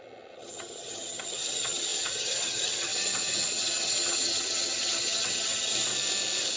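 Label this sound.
electric motor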